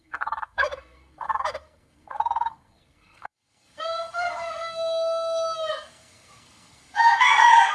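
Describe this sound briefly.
Chickens clucking in quick runs of short calls.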